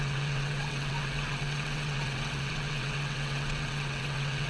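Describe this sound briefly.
A steady, unchanging engine hum with a low drone that holds one pitch throughout.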